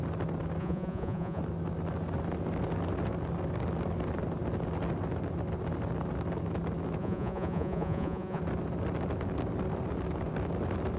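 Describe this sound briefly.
Outboard motor on an aluminium tinny opening up to full throttle.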